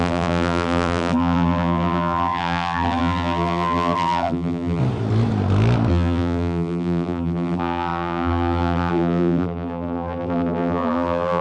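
Engines revving hard with tyre squeal from drifting cars and a sport quad bike, in short clips cut one after another. The engine pitch climbs and falls with each rev, and the sound changes abruptly at each cut.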